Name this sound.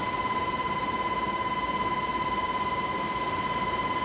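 buzzer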